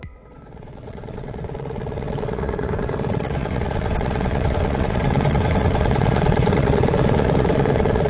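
Small outboard motor on an aluminium fishing boat running steadily. It swells over the first three seconds or so, then holds at an even level.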